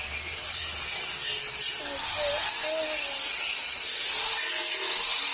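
A power tool running steadily on a steel staircase under construction: an even, harsh noise without a break.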